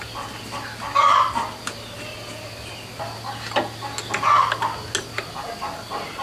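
Hens clucking, two calls about three seconds apart, with a cluster of sharp clicks in the middle from the fuel filter being handled.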